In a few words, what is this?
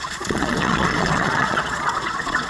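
diver bubbles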